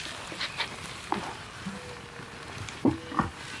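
A terracotta flower pot, used as a cooking cover, handled and set down on a wooden block: mostly quiet, with a few light knocks of clay against wood, the loudest just before the end.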